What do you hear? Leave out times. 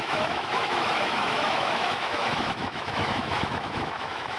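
Wind buffeting the microphone on the open deck of a cruise ship under way, over the steady rush of the ship's churning wake.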